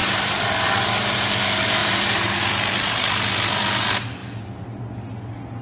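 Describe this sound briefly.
2000 W handheld fiber laser cleaning head ablating rust off a steel cylinder.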